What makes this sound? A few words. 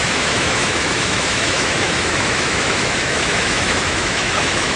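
stream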